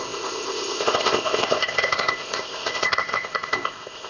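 KitchenAid stand mixer running with its flat beater turning cream cheese frosting and powdered sugar in a stainless steel bowl: a steady motor whine, with rapid rattling and clicking from about a second in as sugar is added.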